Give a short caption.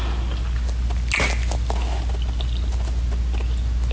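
A person chewing close to a phone's microphone.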